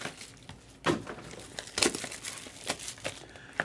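Foil trading-card pack wrapper crinkling as it is handled, in scattered short crackles.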